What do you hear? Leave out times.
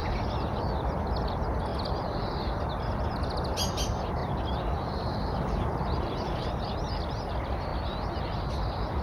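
Outdoor park ambience: a steady low background rumble with a few faint, short bird chirps.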